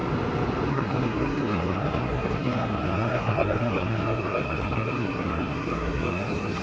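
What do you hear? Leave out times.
Seoul Subway Line 4 electric train pulling into the station behind platform screen doors and slowing: steady running noise with high whining tones, one of them falling in pitch as the train slows.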